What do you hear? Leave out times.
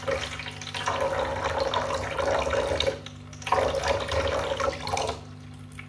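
Drinkwell Platinum pet fountain running: water from its spout trickles into the bowl over the steady low hum of its electric pump.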